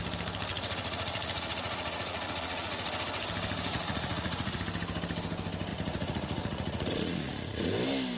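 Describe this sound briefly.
TVS Apache RTR 160 4V's single-cylinder engine idling steadily.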